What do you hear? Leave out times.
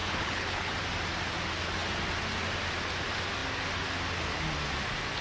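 Steady hiss of water on a flooded road, over the low, even hum of vehicle engines idling and creeping through the floodwater.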